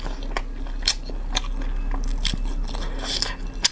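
Close-miked eating sounds of braised chicken: chewing with irregular wet smacks and clicks, about two or three a second.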